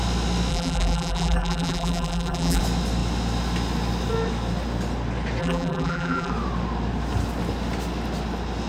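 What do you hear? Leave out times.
Steady running noise of an electric commuter train heard from inside the leading car, a constant low rumble with a faint hum as the train moves off slowly along the track.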